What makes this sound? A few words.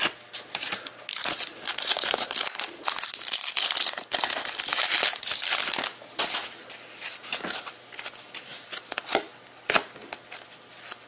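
card pack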